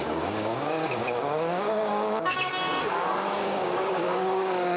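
Subaru Impreza WRC rally car's turbocharged flat-four engine revving hard on a gravel stage, its note climbing and dropping back several times as it accelerates, then holding a steady high pitch near the end.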